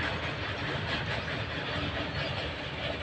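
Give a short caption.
A long train of open freight wagons rolls slowly past with a steady rumble and clickety-clack of wheels on the rail joints.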